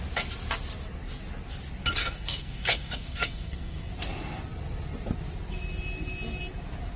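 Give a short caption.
Veg chow mein stir-frying in a wok: a steady sizzle with many sharp clanks and scrapes as a metal spatula and tongs toss the noodles against the wok.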